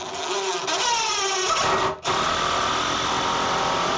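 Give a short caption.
Cordless drill driving a screw into wood framing.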